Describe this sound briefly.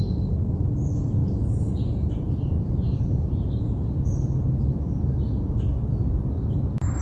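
Small birds chirping here and there in the trees, short high calls scattered over a steady low background rumble.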